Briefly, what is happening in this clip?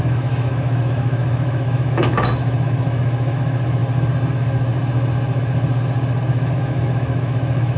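Steady low hum of a small motor or fan.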